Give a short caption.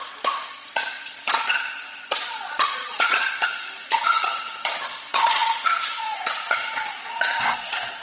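Pickleballs being struck by paddles and bouncing on the court, a quick irregular run of sharp hollow pops echoing in a large indoor hall, with play on several courts at once.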